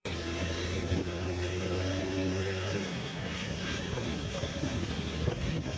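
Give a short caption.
Auto-rickshaw engine running under way, with road and wind noise, heard from the passenger seat.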